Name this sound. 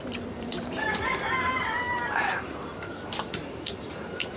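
rooster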